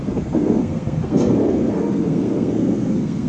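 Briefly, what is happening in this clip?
Outdoor ambience picked up by a live rooftop camera: a continuous low rumble that swells and fades, with no distinct impacts.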